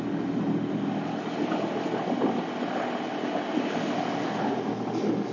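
A sailing yacht's inboard engine running steadily under way, a constant low hum, with wind noise on the microphone.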